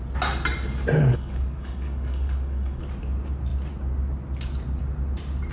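Eating at a table: a metal spoon clicking against a plate, a cluster of sharper clicks about half a second to a second in and a few lighter ones near the end, with chewing over a steady low hum.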